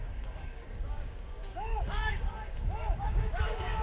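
Short shouted calls from players on a soccer pitch, starting about two seconds in and coming several times, over a steady low rumble of open-air field noise.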